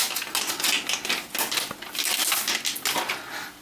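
Metallic anti-static bag crinkling and crackling in irregular spurts as it is handled and opened to take out a solid state drive.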